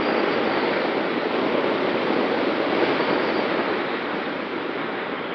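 Steady rush of wind and airflow over a camera mounted on a glider's wing in flight. It swells slightly in the middle and eases off a little near the end.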